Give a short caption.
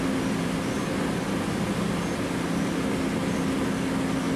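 Amtrak passenger train with stainless-steel cars running alongside the platform, its steady engine hum heard throughout.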